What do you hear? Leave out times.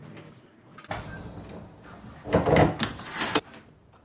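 Handling noise: a few faint clicks.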